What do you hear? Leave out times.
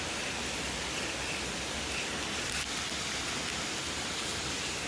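A small stream running over stones close to the microphone: a loud, steady rush of water that starts abruptly just after a cut.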